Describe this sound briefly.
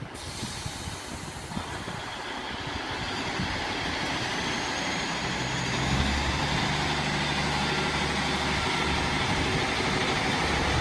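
Sprinter diesel multiple unit pulling away from the platform: its underfloor diesel engines build up as it accelerates past, with a faint high whine rising slowly above them.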